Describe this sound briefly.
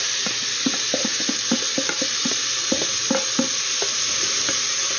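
Seasoned tortoise meat sizzling as it is tipped into hot fried garlic in an aluminium pressure cooker, with repeated clicks and scrapes of a spoon against the plastic tub and the pot.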